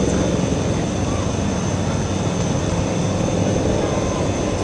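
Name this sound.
engine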